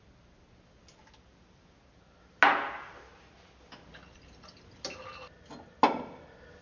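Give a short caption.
Laboratory glassware clinking and knocking.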